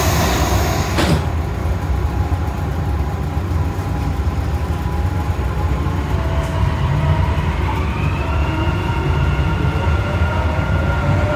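Dubai Metro train heard from inside the front car: a steady low rumble and a single thump soon after the start. From about two-thirds of the way in, the electric traction motors give a whine that rises in pitch as the train starts off and gathers speed.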